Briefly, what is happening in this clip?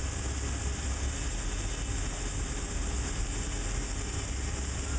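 Butler Newall CNC strut grinder running, its grinding wheel working along a turning metal shaft.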